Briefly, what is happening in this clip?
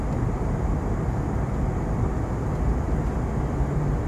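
Steady cabin noise inside an Airbus A320 airliner in descent: an even, low rush of airflow and jet engine noise, without changes.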